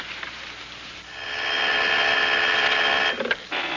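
A telephone ringing once: a single steady, buzzing ring about two seconds long that swells in a second in and stops suddenly.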